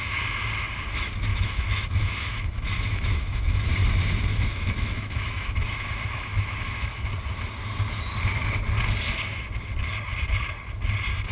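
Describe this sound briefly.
Strong wind buffeting the camera's microphone: a low, fluctuating rumble with a steady hiss above it.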